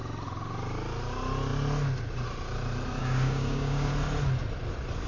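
CFMOTO 650NK motorcycle's parallel-twin engine on the move, accelerating with rising revs. The pitch drops about two seconds in and again near the end as the rider changes gear.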